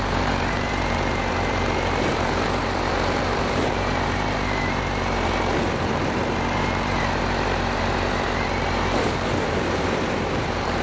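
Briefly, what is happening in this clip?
Paramotor engine and propeller running steadily in flight, a constant drone with small rises and falls in pitch now and then.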